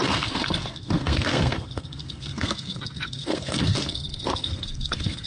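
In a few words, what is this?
footsteps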